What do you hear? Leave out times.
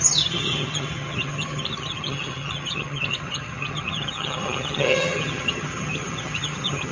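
Young chickens peeping as they feed, many short high cheeps scattered throughout over a steady low background noise.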